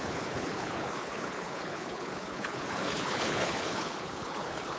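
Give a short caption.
Surf washing in over a black lava-rock shoreline: a steady wash of water.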